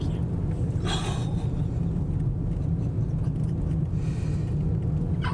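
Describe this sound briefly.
Heard from inside a car cabin, a steady low rumble of strong gusty wind buffeting the car together with road noise, as it drives through a dust-laden thunderstorm outflow.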